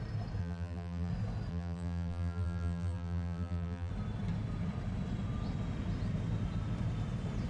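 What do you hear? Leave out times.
British Rail Class 31 diesel locomotive approaching, the low running of its English Electric V12 engine growing louder as it nears.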